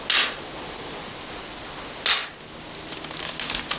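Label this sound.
banknote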